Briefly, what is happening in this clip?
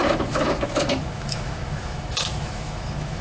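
Light clicks and knocks of screws and a hand tool on the sheet-metal base plate of an AT&T UNIX PC 3B1 as its screws are taken out.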